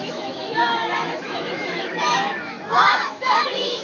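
A roomful of young children chattering and calling out over one another, with several louder high-pitched shouts in the second half.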